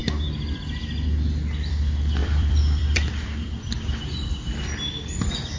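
Several birds chirping and trilling, with a low rumble in the first half that fades out, and a few sharp clicks scattered through.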